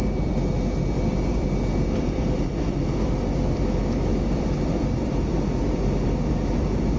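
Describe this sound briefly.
Jet airliner cabin noise: the turbofan engines and airflow heard from inside the cabin as a steady drone with a faint constant tone.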